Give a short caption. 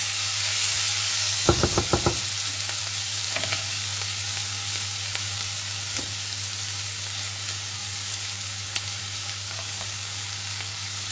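Sliced cabbage, capsicum and carrot sizzling as they stir-fry in a non-stick wok, with a wooden spatula stirring and scraping.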